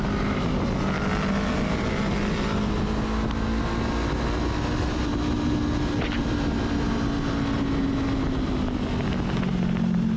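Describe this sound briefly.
Honda CB500F parallel-twin engine under way, its revs rising and falling through a run of bends.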